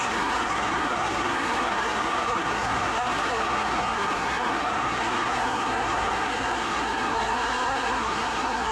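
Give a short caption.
Generator engine running with a steady, unchanging hum.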